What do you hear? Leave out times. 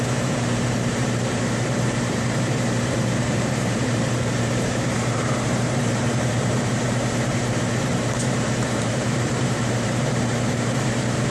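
Steady rushing of strong wind through leafy trees, with a constant low hum underneath.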